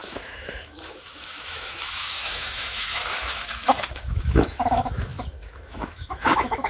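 Chickens clucking in short calls, a few times after the middle. Before that, a steady rushing hiss lasts about two seconds and is the loudest sound.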